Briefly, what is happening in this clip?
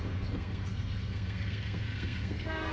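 Diesel-hauled freight train approaching and passing close by. Its locomotive air horn sounds three blasts.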